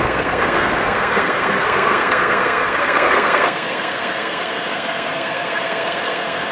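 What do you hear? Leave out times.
Vehicle driving, with road and wind noise.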